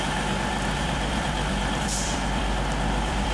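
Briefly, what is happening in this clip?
East Midlands Railway Class 222 Meridian diesel multiple unit running past.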